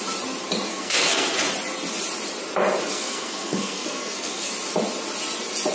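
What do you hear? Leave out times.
Wooden rolling pin rolling out a thin sheet of wheat dough on a wooden board, knocking and clacking irregularly against the board.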